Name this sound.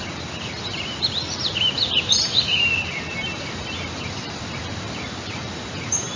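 bird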